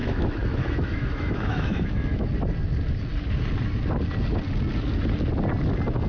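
Wind buffeting the microphone of a camera riding on a downhill mountain bike, with tyres rolling over the trail and short clicks and knocks from the bike.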